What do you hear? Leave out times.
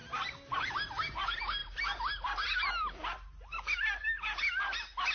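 Dogs barking and yelping rapidly and without pause, many calls overlapping.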